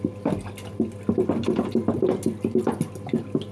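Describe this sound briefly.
Film bleach poured from a bottle into an open plastic developing tank, trickling and splashing in fits and starts.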